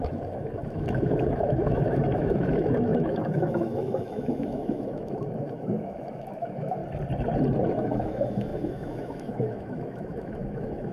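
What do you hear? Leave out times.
Muffled, uneven rushing and gurgling of water that surges louder and eases off several times.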